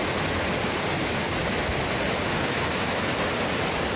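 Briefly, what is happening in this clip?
Waterfall cascading over stepped rock ledges: a steady rush of splashing water.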